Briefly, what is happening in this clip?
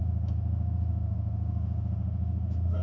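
Buick 455 V8 engine heard from inside the car.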